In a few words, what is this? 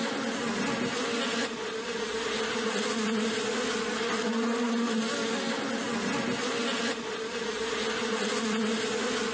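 honey bees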